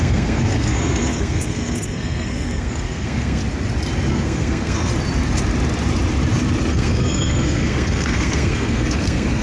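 City street traffic: a steady low rumble of passing cars, with a few brief louder sounds about one to two seconds in.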